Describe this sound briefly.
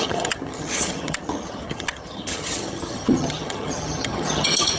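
Old handcrafted iron trick padlock being handled.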